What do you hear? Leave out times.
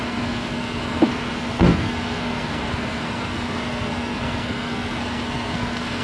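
Kia Soul idling steadily.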